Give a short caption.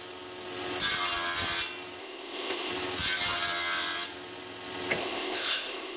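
A handheld power saw cutting old wooden pallets in several runs, its motor whine falling in pitch each time it is let off.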